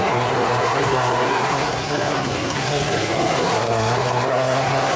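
Demolition derby pickup truck engines revving hard, their pitch rising and falling together.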